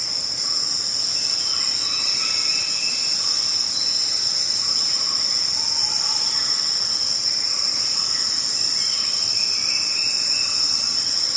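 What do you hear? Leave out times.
A steady, high-pitched insect chorus droning without a break.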